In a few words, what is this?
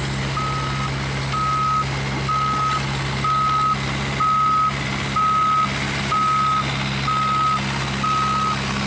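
excavator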